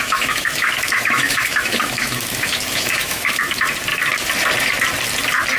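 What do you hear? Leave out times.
Large pork meatballs deep-frying in hot oil, a steady dense sizzle with constant fine crackling and spitting.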